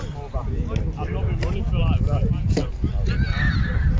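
Shouting and calling from rugby players and touchline spectators across an open pitch, with strained, rising shouts near the end and a sharp knock about a second in.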